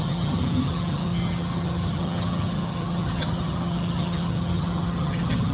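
Automatic car wash heard from inside the car: water and soapy foam spraying and running over the windshield, over a steady hum of the wash machinery. A few brief taps come through around the middle and near the end.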